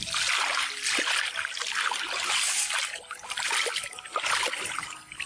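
Shallow muddy water splashing and sloshing in irregular bursts as someone wades through a field ditch.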